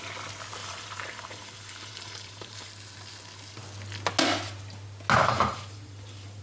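Hot water, just off the boil, poured from an electric kettle onto blocks of dried mie noodles in a pot, a steady splashing trickle. As the pour ends come two sharp knocks, about a second apart, the loudest sounds here.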